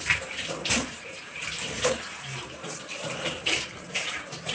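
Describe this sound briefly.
Kitchen tap running into a stainless steel sink while the basin is scrubbed and rinsed by hand. Water splashes, with frequent sharp knocks and clinks against the steel.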